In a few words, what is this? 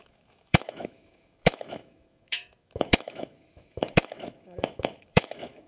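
pistol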